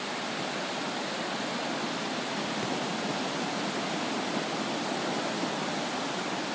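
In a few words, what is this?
ocean surf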